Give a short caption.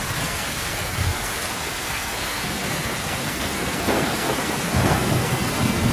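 Heavy rain falling steadily on a sheet-metal roof.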